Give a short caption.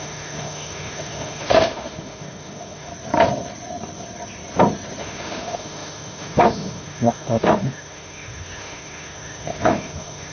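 Steady high insect chorus of cicadas or crickets in tropical undergrowth, with about seven short sharp cracks and rustles spread through it as someone walks through grass and brush.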